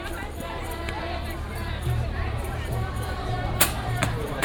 National Library of Public Information, Taichung City - Walking inside and outside the library
Walking inside and outside the library